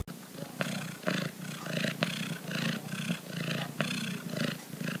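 Domestic cat purring close to the microphone, a faint, evenly pulsing purr.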